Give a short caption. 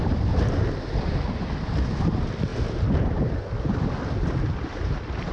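Wind buffeting the microphone over the rush and splash of breaking waves against a sea kayak surfing through choppy water, with paddle strokes through the spray.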